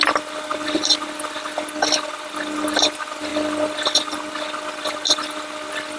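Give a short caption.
Knife slicing cherry tomatoes and cucumber on a wooden cutting board.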